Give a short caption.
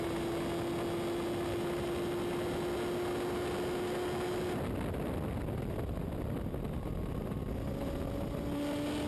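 Reynard Inverter sports prototype's engine heard from its open cockpit, held at high revs on a straight.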